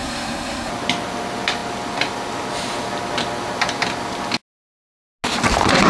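A dog mouthing and nosing a plush toy on a blanket: a few sharp, separate ticks over a faint steady hum. About a second before the end the sound cuts out briefly, then there is a loud rustling thump.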